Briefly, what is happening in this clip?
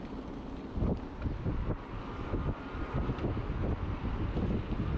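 Ride noise from an electric mountain bike on a gravel towpath: wind buffeting the microphone and tyre rumble, with a few bumps and a faint steady whine.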